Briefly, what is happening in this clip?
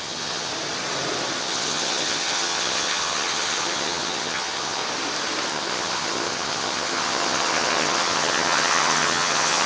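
Steady rushing road noise of a moving vehicle or passing traffic, slowly getting louder.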